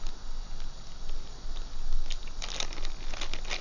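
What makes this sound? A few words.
plastic bag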